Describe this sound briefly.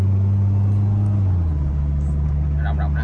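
A Toyota Celica's 1.8-litre four-cylinder engine heard from inside the cabin while driving.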